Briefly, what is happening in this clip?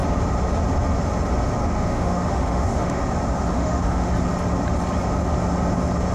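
Steady cabin drone of a jet airliner taxiing with its engines at idle.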